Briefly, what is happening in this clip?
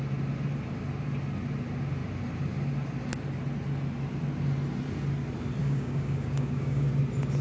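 Steady low hum of a reef aquarium's water pumps, with the sound of water circulating.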